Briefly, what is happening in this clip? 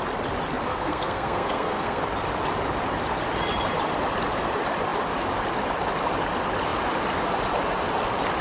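River water rushing steadily over a shallow rocky bed.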